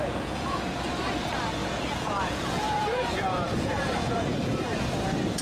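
Indistinct chatter of several people talking at a distance, over a steady low rumble.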